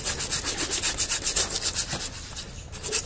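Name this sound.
scrub brush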